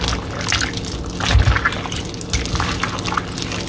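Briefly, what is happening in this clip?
Raw liver and pork being mixed in a soy-sauce-and-lemon marinade: irregular wet squishing and sloshing.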